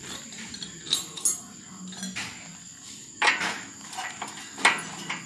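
Steel spanner clinking and knocking against a nut, bolt and the metal mounting bracket of a Royal Enfield Classic's silencer and footrest as the nut is worked loose: a handful of separate sharp metallic knocks, the loudest about three and a half and four and a half seconds in.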